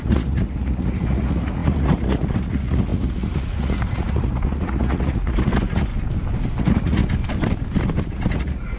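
Mountain bike riding fast down a dirt forest singletrack: a steady low rumble of wind on the microphone and tyres on the ground, with constant rattling and clicking of the bike over bumps and roots.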